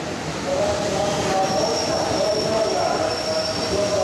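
Hokuso Railway 9000 series train pulling in and slowing along the platform, its running noise steady. A thin, steady high squeal from the brakes or wheels joins about one and a half seconds in as it draws to a stop.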